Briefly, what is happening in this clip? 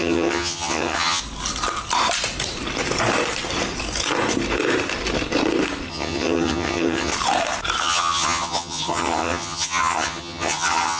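Hard ice crunching and being chewed: a person biting into frozen, honeycomb-moulded ice sticks, with many crisp crunches in close succession.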